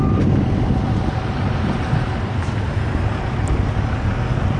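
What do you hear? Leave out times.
Steady outdoor rumble of passing traffic, with wind noise on the microphone.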